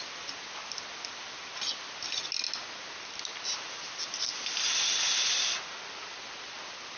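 Soldering iron tip scraping and clicking against the metal terminals of a Lucas 15AC alternator's rectifier, then flux sizzling on the hot joint in a steady hiss for about a second, cut off when the iron is lifted.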